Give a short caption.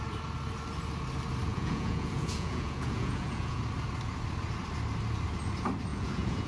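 Steady engine rumble and road traffic noise heard from a vehicle moving through traffic, with trucks and cars passing.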